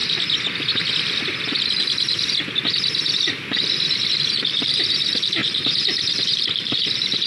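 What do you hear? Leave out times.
Black stork nestlings begging for food as an adult arrives at the nest. The calls are high-pitched and come in quick pulses; they start suddenly and keep up with only brief breaks.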